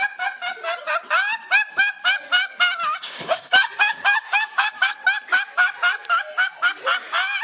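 A young man laughing hard in a long run of high-pitched, squealing bursts, about four a second, with a short break for breath about three and a half seconds in.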